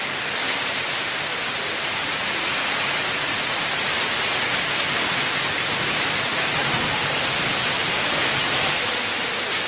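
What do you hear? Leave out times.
Heavy rain falling steadily on a wet paved street.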